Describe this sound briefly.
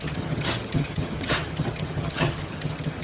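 Ballpoint pen writing on paper.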